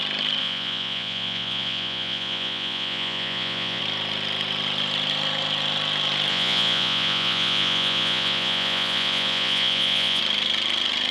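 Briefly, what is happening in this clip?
Black 1993 Craftsman lawn tractor's 18 hp Briggs & Stratton engine running steadily under load as it drives, with a steady high-pitched whine over the engine note.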